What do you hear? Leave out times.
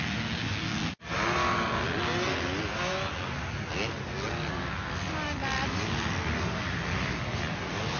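Several motocross dirt bikes racing around the track, their engines revving up and down as the riders accelerate and back off for corners and jumps, with voices in the background.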